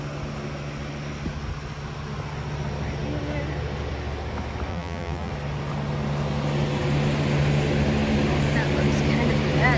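Steady motor hum with several fixed pitches, growing louder over the last few seconds.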